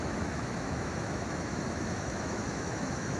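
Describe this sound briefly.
Steady rush of flowing river water, an even hiss with no change in level, with a few faint ticks over it.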